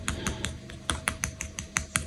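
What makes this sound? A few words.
paint dabbing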